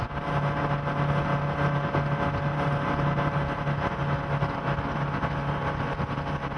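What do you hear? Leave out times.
MerCruiser 5.0L V8 sterndrive engine running under way on the Bayliner 215 bowrider, heard from on board.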